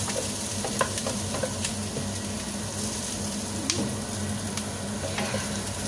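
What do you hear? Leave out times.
Beef balls and chopped onion sizzling in a nonstick wok, stirred with a wooden spatula that gives a few light clicks against the pan.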